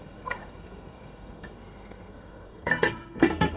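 Aluminium pot lid set onto a pot of simmering rice: two quick clusters of metallic clanks with a short ring, about two and a half seconds in and again half a second later. Before it, a steady faint hiss from the simmering pot.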